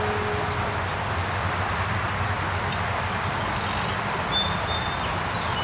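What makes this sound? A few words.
fly reel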